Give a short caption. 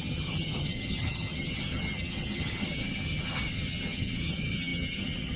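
Electric motor and geared drivetrain of a 1/10-scale RC crawler truck whining as it creeps up a muddy trail, the thin whine wavering up and down in pitch as the throttle changes, over a steady low rumble.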